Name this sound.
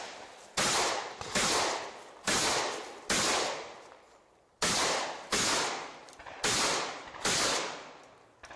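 shotgun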